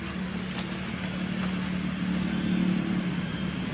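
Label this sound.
vehicle engine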